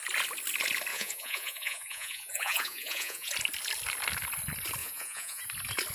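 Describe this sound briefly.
Pond water sloshing and trickling in small splashes around a floating plastic bag of fish as it is handled.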